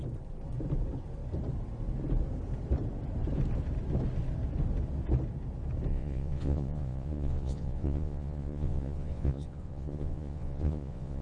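Car moving slowly over wet pavement in heavy rain, heard from inside the car: a steady low rumble of engine and tyres, with irregular taps of raindrops on the roof and windscreen.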